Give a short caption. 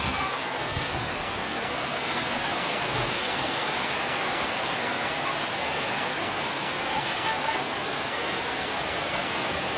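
Heavy rain pouring steadily onto corrugated tin roofs, a dense even rush of water.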